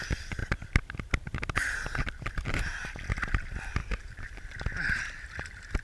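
Cold lake water sloshing and splashing close to the microphone as a person moves about chest-deep in it, with many irregular sharp clicks and knocks throughout.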